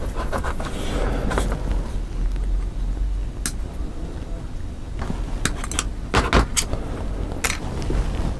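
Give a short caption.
Small model-kit parts being rubbed and scraped on a workbench.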